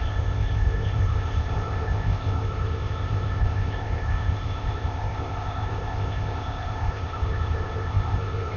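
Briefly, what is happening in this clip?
SRT QSY-class diesel-electric locomotive running at slow speed as it hauls a passenger train into the station.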